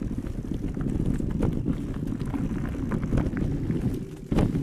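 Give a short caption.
Specialized Turbo Kenevo SL e-mountain bike riding a dirt forest trail: low tyre rumble and wind buffeting on the microphone, with frequent knocks and rattles from the bike over bumps.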